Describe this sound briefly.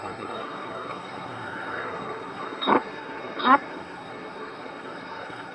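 Telemaster 40 RC model airplane's motor throttling up for takeoff.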